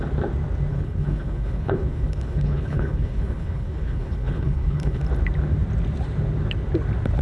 Eferdinger Str., Linz, Austria - 3 sound layers under the bridge - thumping trams, speedboats underwater, creaking moorings
The sound under the Nieblungen bridge can be spectacular. Trams thump and roar as their weight makes the whole structure reverberate and cars rock over the joints in particular spots. But it's not only what can be heard with human ears. Contact mics pick up the creaks and strains in metal mooring ropes that hold landing stages and large riverboats to the shore. And hydrophones can listen into the sound of tourist speedboats from underwater as they zip past. This latter is a loud, persistent (it never completely disappears), cutting whine, an intensely irritating drilling in your ear - real underwater sonic pollution. It can't be much fun being a fish in this part of the river. The recording mixes all these layers together. They were recorded simultaneously in sync.
11 September 2020, ~13:00